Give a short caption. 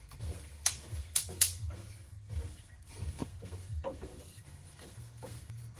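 A knife cutting through cauliflower stalks and leaves, with a dozen or so sharp, irregular cracks as pieces are cut and snapped away, over a low steady rumble.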